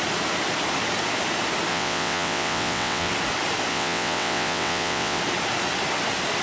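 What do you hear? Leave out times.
Small waterfall cascading over rocks: a steady, unbroken rush of water.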